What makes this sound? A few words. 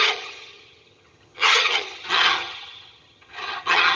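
saw file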